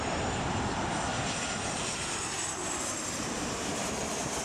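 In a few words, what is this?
jet airliner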